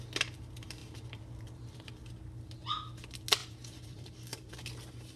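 A sheet of plain printing paper rustling and crinkling in the hands as a punched-out shape is worked loose from it, with a few light clicks and one sharper click about three and a half seconds in.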